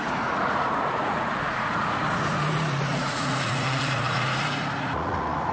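Road traffic going by close at hand: steady tyre noise, with one vehicle's engine hum and louder tyre hiss from about two seconds in, cutting off about five seconds in as it passes.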